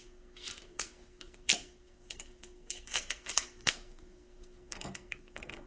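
Irregular light clicks and clinks of metal hand tools being handled while a slotted screwdriver is fetched, over a faint steady hum.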